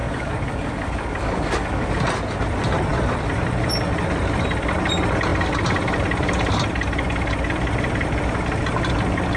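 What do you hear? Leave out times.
Ruston-Bucyrus 10-RB cable-operated face shovel working, its engine running steadily under load. Sharp metallic clanks come through now and then as it digs.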